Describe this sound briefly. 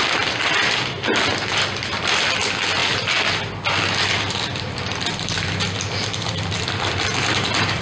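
Plastic courier mailer bag crackling and rustling as it is handled and cut open with scissors.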